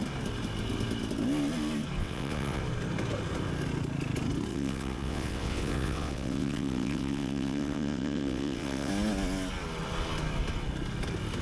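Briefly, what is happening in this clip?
Off-road dirt bike engine revving up and down over and over as the throttle is opened and closed and gears change.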